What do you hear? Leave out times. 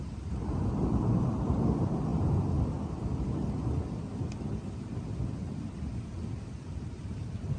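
Thunder rumbling and rolling in long low swells.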